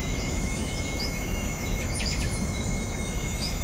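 Tropical forest ambience: insects droning steadily on several high notes, with short bird chirps about every second and a quick flurry of chirps a little past halfway, over a low steady background noise.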